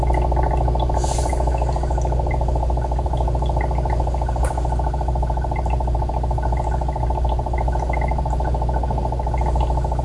The sound of an air filter in a fish tank. Apologies for the sniffle in the middle.